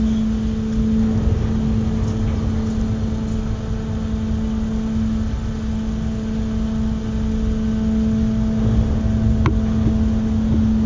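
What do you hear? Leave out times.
Berthed car ferry's machinery running: a steady low hum over a rumble.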